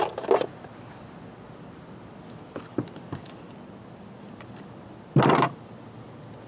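Sharp clicks and taps of a pick working against the plastic recoil starter pulley of a two-stroke leaf blower, fishing out a leftover piece of broken starter rope. A single louder knock comes about five and a half seconds in.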